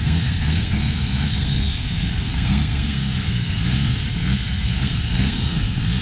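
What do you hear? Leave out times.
Diesel engine of a longtail boat running hard, its pitch rising and falling as the throttle is worked.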